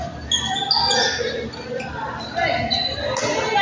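Badminton play on an indoor court: several sharp racket strikes on the shuttlecock and short squeaks of shoes on the court floor, echoing in a large hall, with voices in the background.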